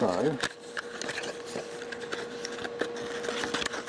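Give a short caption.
Small cardboard box being slit and torn open with a knife.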